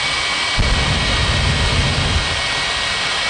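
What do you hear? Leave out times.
Jet car turbine engines whining steadily.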